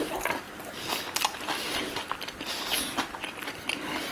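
A person chewing fried food, close to the microphone, with irregular crunches and mouth clicks.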